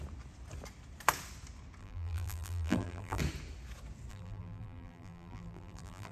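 Footsteps and handling noise: scattered clicks and thumps over a low steady hum, with a sharp click about a second in and two heavier thumps around the middle.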